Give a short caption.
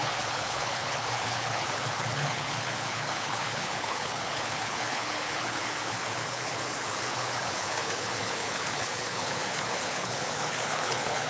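Model Class 43 HST trains running around a layout: a steady whirr and rumble of motors and wheels on the track.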